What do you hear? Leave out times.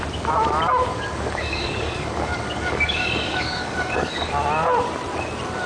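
Geese honking on a pond.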